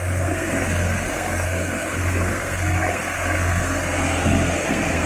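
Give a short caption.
Farmtrac 45 tractor's diesel engine running under load, driving a wheat thresher by belt pulley.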